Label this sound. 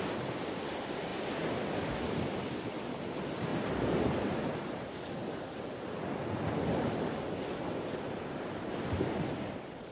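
ocean surf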